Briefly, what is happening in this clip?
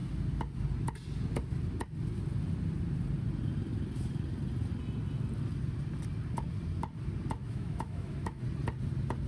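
Meat cleaver chopping crisp-skinned roast deboned pork leg on a thick wooden chopping block: irregular runs of sharp knocks. A steady low street-traffic rumble sits underneath.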